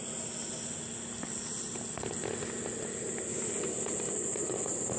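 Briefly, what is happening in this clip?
Crickets trilling steadily in a high, even chorus.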